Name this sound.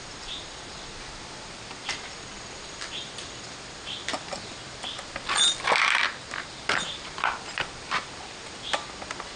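chainsaw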